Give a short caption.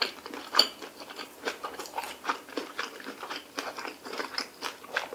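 A person chewing pork belly and stir-fried kimchi: rapid, irregular mouth clicks and smacks.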